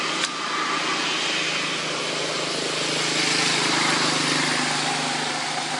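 A steady engine-like hum with a noisy wash that swells gently in the middle and eases off again, with a single sharp click about half a second in.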